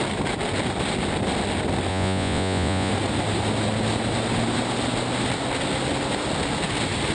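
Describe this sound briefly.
Heavy wind rush over a camera mounted on a race car's bonnet at speed, with the car's engine running underneath.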